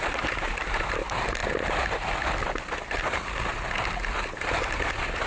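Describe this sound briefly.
Footsteps crunching in snow, irregular and uneven.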